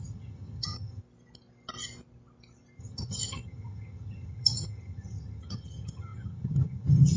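Metal fork clinking and scraping on a glass plate in short, sharp strokes about a second apart, along with close-miked chewing. Near the end comes a longer, louder stretch with a low hum under it.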